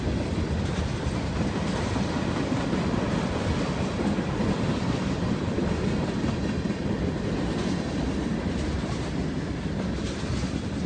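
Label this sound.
freight train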